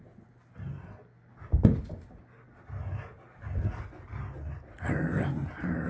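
Boxer dog grumbling during a tantrum, in short low bouts that build to a louder stretch near the end. A single thump comes about one and a half seconds in.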